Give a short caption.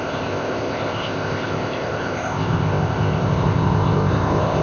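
Kubota M6040 SU tractor's four-cylinder diesel engine running steadily while it cultivates a flooded rice paddy.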